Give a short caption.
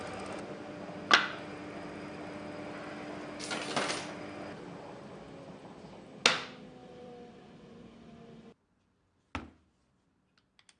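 Bench disc sander running, its motor tone slowly falling and fading as it spins down, with two sharp knocks.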